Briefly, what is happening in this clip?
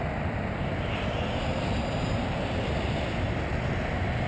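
Steady wind rumble on the microphone, with the faint whine of a small electric foam RC flying wing's motor and propeller high overhead.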